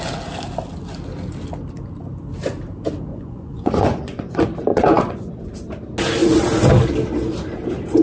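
Hands moving washed greens from a plastic salad spinner into a plastic container: scattered light knocks and clicks of plastic, the loudest about four and a half seconds in, then about a second of hissing noise near the end.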